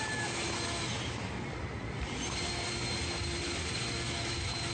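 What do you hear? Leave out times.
Outdoor street ambience: a steady hiss with a faint hum underneath.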